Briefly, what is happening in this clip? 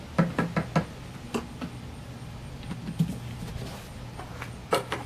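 Scattered plastic clicks and knocks from a gas can's spout and a fuel tank cap being handled while fresh gasoline is poured into a small engine's plastic tank.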